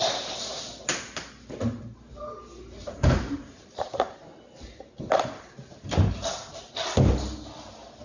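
Household handling sounds: a fridge door shutting and a string of sharp knocks and thumps as things are set down and moved on a kitchen counter, about one a second, the loudest about five seconds in.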